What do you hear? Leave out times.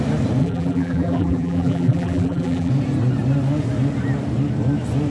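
Steady drone of a motorboat engine running, its pitch holding nearly level, with the voices of people in the water calling over it.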